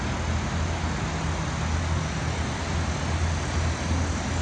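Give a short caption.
Steady low engine drone over the even rushing of river rapids.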